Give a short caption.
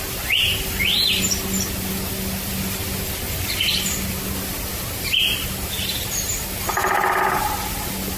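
Forest birds over a faint steady hiss: small birds give many short, high chirps.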